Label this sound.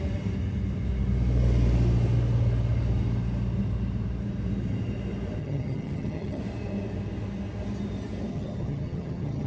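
freight train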